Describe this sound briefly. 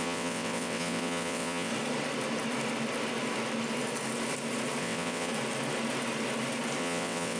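Flour-coated Bombay duck fillets shallow-frying in a little oil in a nonstick pan, with a steady sizzle.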